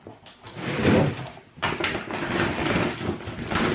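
Rustling and crinkling of plastic food packaging as groceries are rummaged through and lifted out, loudest about a second in.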